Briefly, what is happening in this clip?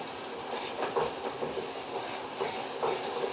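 A spoon scraping and knocking against a metal saucepan as frying onions are stirred, in irregular clinks throughout.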